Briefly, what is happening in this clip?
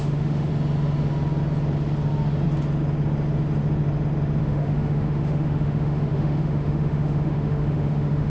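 Interior sound of an Alexander Dennis Enviro400 hybrid double-decker bus.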